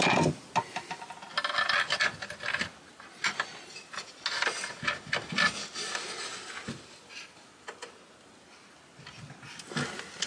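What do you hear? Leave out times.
Hands working wires and terminal screws in a metal electrical combiner box.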